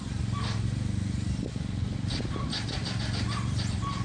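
Steady low hum of a small motor, the drive of a lure-coursing machine pulling the lure line, with high squeaks and chirps over it. A quick run of chirps comes about two and a half seconds in.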